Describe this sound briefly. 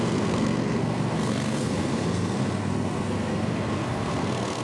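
Many motorcycles passing in a continuous stream on the interstate, their engines blending into one steady drone.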